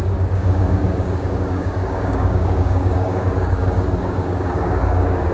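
Two helicopters flying overhead at a distance, their rotors making a steady, deep, rapidly beating throb.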